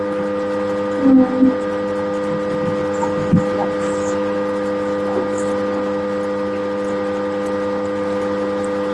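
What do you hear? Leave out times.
Steady electrical mains hum made of several constant tones, broken by a few light knocks and handling noises of hands working tape and balsa parts on a table.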